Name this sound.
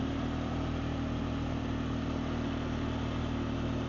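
ATV engine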